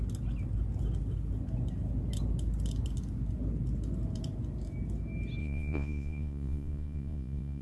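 Low wind rumble on the microphone, with a cluster of light clicks a couple of seconds in and a short steady high tone lasting about a second past the middle.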